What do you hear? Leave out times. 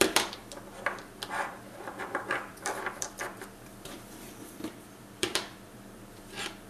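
Small clicks, taps and light rustling of hands handling craft things: brass wax-seal stamp heads picked out of a plastic box of wax beads and set down on the table, and a ribbon strip being handled.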